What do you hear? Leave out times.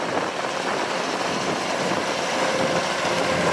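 Kubota DC-105X rice combine harvester running steadily, its diesel engine and threshing machinery giving a constant mechanical noise with a faint hum. The low rumble cuts in and out abruptly a few times.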